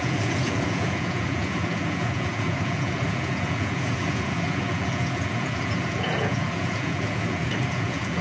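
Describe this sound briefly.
Steady rushing noise of a two-burner gas stove running under a covered wok and a lidded pot while the food inside cooks.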